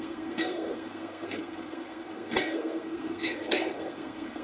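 Hand mixing rice in a stainless steel plate: fingers clink and scrape against the metal with about six sharp, ringing clinks at uneven intervals, two close together near the end.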